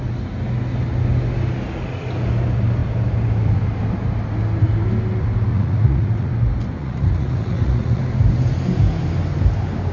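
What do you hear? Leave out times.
City street traffic: motor vehicle engines running and passing, with a low rumble that rises and falls.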